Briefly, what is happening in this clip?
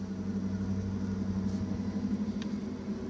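BNSF intermodal freight train rolling past.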